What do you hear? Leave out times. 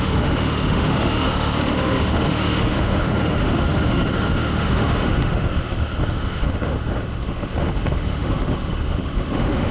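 A small off-road vehicle's engine runs steadily as it drives along a rough dirt track, its pitch drifting slowly up and down.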